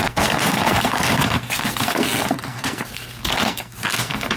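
The stiff plastic outer bag and packets of a Canadian IMP ration crinkling and rustling in irregular bursts as hands rummage inside the bag, busiest in the first two seconds.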